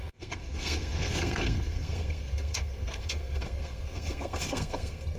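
Clicks and knocks of cable connectors being handled and plugged into the back of a desktop computer case, over a low steady hum, with a bird cooing in the background.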